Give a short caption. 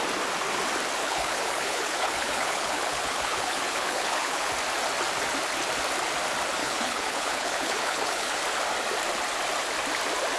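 Shallow forest river running over stones and shallows.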